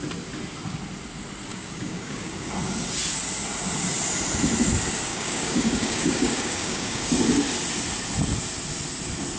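JR Central 313 series electric train passing through the station without stopping. A high hiss swells from about three and a half seconds in, with a string of wheel clacks over the rail joints, and fades near the end.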